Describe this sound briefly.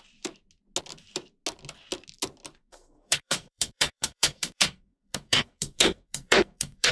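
Small magnetic balls clicking sharply as they snap together one after another while being pressed into rows.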